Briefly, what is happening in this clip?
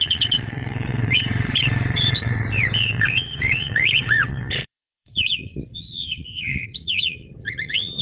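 Oriental magpie-robin (white-breasted kacer) singing: rapid, dense runs of short, varied whistles, chirps and harsher squawky notes, delivered in quick phrases with brief gaps.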